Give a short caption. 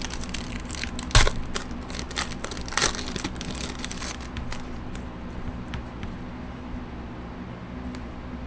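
Foil wrapper of a trading-card pack crinkling and tearing as it is opened.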